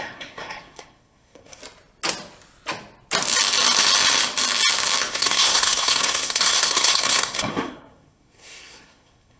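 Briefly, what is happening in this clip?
Electric arc welding.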